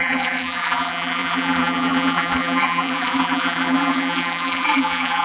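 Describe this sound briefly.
Racing go-kart engines at high revs.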